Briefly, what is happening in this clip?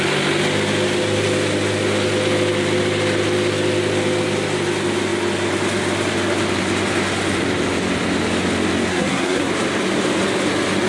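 Engine of a home-built jet boat running steadily under way on a test run, with small shifts in pitch, over the rush of water.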